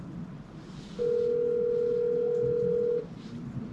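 A telephone ringback tone heard through a phone's speaker: one steady ring about two seconds long, starting about a second in, as a call rings out.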